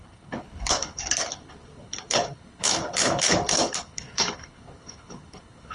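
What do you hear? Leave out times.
Irregular light metallic clicks and taps as a spanner and Allen key work the bolts of the P-clips holding a CDI unit to a motorcycle frame tube.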